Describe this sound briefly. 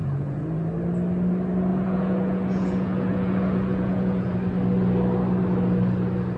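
A motor engine hums steadily.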